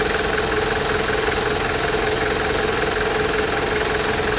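Pickup truck engine idling steadily, its sump freshly refilled with oil.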